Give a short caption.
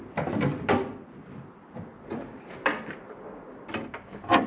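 Metal clicks and clanks of a spanner working on bolts on a dumper's steel body panel.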